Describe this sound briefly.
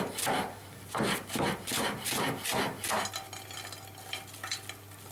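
Chef's knife chopping ramson (wild garlic) stems on a wooden cutting board.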